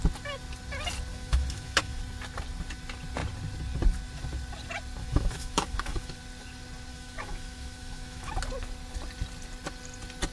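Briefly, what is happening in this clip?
Scattered knocks and clatter of equipment being moved and a plastic filter tube being handled, over a steady low electrical hum.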